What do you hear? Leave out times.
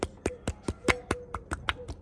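Plastic squeeze bottle of Búfalo chile sauce squeezed over mango slices.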